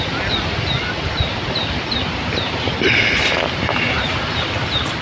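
A bird repeating a short, high, falling chirp about two to three times a second, stopping a little before halfway. About three seconds in there is a louder, rougher sound lasting under a second.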